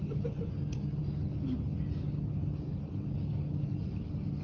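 Steady low mechanical hum and rumble.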